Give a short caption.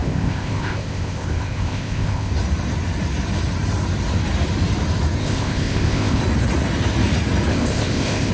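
Coal hopper cars of a CSX freight train rolling past: steel wheels running on the rail with a steady, low-heavy rolling noise.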